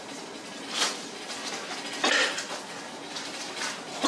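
Three separate knocks and clatters of kitchenware as pieces of freshly baked flatbread are dropped into a food processor bowl. The loudest comes about two seconds in.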